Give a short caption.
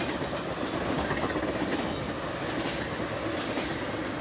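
Freight cars of a long manifest train rolling past at speed, a steady loud rumble of wheels on rail.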